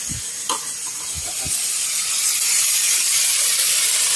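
Wok of freshwater snails (kuhol) cooking over a fire, hissing and sizzling steadily; the hiss grows louder after about two seconds. A few soft thumps and a sharp click come in the first couple of seconds.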